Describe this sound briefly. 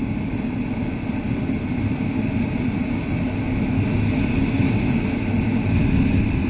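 Yamaha XT660R's single-cylinder four-stroke engine running steadily while riding along a gravel road.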